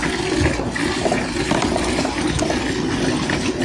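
Milk squirting into a steel pail as a cow is hand-milked, a steady streaming and frothing sound, with a few light clicks.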